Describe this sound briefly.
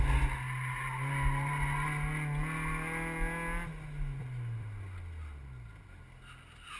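Mazda MX-5 Miata's four-cylinder engine pulling hard through an autocross course, with tires squealing through the turns.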